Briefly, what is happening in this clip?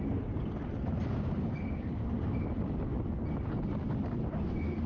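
Reverchon spinning roller coaster car running along its steel track while spinning: a steady rumble and rattle of the wheels on the rails, with short faint high squeals now and then.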